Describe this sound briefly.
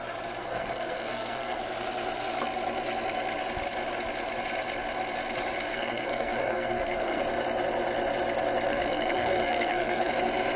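Electric motor and gear train of a vintage New Haven Westinghouse self-starting electric chime clock, running with a steady mechanical hum that grows gradually louder.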